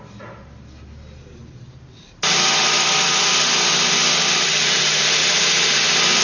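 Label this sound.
belt grinder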